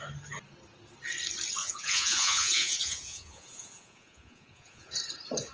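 Milk pouring in a thin stream from a metal bowl into a large pot of grated carrots, a splashing trickle that swells between about one and three and a half seconds in, then thins out. A brief knock near the end.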